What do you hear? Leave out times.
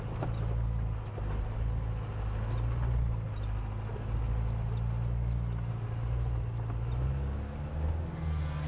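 Diesel engine of a Jeep Wrangler truck build running under load at low revs while crawling over rocks, its pitch stepping up and down, with occasional knocks.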